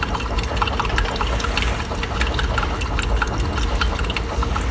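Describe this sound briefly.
Magnetic stirrer spinning a stir bar in a beaker of Carbopol, Ethomeen C25 and isopropyl alcohol, mixing the solvent gel so that no lumps remain. It gives a steady low hum with faint liquid swirling and scattered light ticks.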